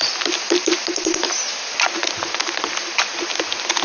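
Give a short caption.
Light rain.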